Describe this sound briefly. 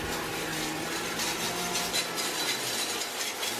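Water spraying from a garden hose onto a steel wire dog crate and the concrete under it, a steady hiss with a low hum that wavers slowly up and down in pitch.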